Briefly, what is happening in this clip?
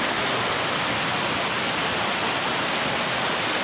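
Steady rush of water from a rainforest creek, an even, unbroken hiss with no change in level.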